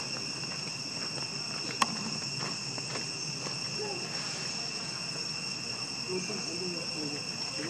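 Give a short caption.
Steady, shrill insect chorus: a continuous buzz holding two pitches.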